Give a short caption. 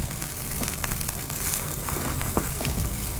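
Egg fried rice sizzling in a non-stick frying pan while a wooden spatula stirs and turns it, with scattered scrapes and taps of the spatula against the pan.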